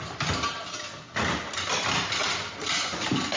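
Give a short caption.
White plastic parts being pulled and pried off a dehumidifier's copper-and-aluminium coil by gloved hands.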